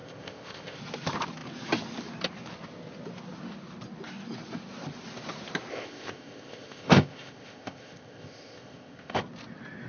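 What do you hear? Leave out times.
Inside a moving car.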